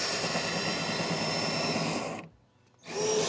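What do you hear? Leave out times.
Cordless drill boring a small access hole into a hydraulic roof lock cylinder, to reach the internal retaining clip.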